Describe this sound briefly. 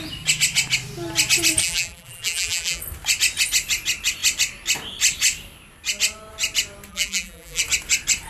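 Myna nestling begging for food.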